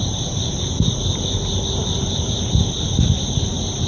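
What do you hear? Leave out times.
Steady chorus of crickets and other insects trilling at two high pitches, the lower one pulsing.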